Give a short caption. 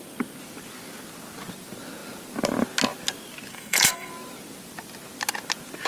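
Scattered handling clicks and knocks on a head-mounted camera's microphone.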